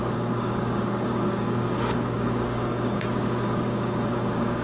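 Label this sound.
wind and water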